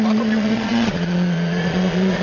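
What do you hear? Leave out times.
Skoda Fabia R5 rally car's 1.6-litre turbocharged four-cylinder engine at full stage pace, heard from inside the cockpit. The revs climb and fall back sharply again and again with quick gear changes.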